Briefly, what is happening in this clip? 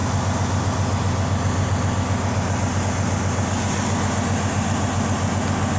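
Detroit Diesel Series 60 14-litre inline-six diesel engine in a Freightliner Columbia idling steadily, a low, even rumble heard from inside the cab.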